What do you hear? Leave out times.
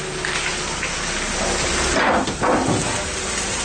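A car's engine running at low speed under a steady hiss.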